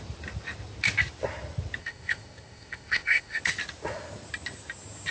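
A knife being tapped through a tin can's lid with a baton to cut it open: a few sharp clicks, the two loudest about a second in and a little after three and a half seconds, with fainter ticks between.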